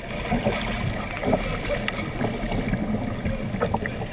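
Shallow river rapid rushing past the bow of a kayak, with a few small splashes of paddle strokes.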